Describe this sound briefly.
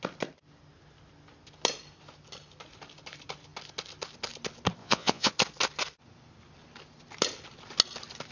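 Softball player's cleats running on a dirt infield: quick, irregular footfalls in three stretches that each stop abruptly.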